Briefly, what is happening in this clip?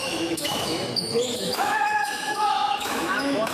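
Badminton doubles rally: repeated sharp racket strikes on the shuttlecock and players' footwork on the court, with shouting voices around it.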